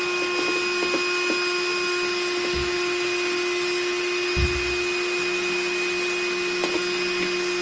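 Black+Decker PowerSeries Pro cordless vacuum running with a steady whine, its hose and brush nozzle sucking dust out of a wet/dry vac's motor housing. A few low knocks, the loudest about halfway through, as the nozzle bumps the housing.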